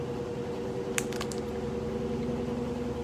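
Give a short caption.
Steady low mechanical hum in the room.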